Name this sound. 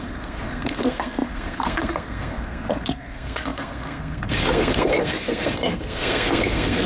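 plastic bag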